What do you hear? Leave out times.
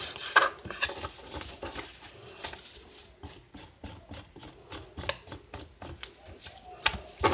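A kitchen knife cutting and scraping nopal cactus pads on a cutting board: irregular clusters of sharp knocks with scraping in between.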